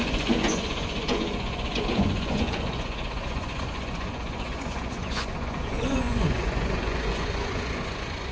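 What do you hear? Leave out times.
Mahindra tractor's diesel engine running steadily while its hydraulic tipping trailer is lowered after dumping a load of soil.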